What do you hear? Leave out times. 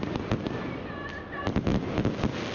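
Consumer New Year's fireworks going off: a dense, unbroken run of sharp bangs and crackles, with ground-launched rockets bursting overhead.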